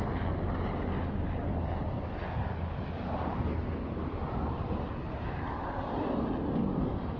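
Aircraft flying overhead: steady engine noise with a broad hiss and a low hum.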